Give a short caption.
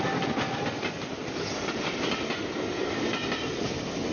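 A steam-hauled train passing close by, with a loud rattle of wheels and wagons on the rails.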